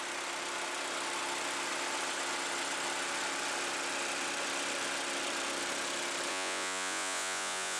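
2016 Chevrolet Tornado's four-cylinder petrol engine idling steadily, heard close up under the open hood.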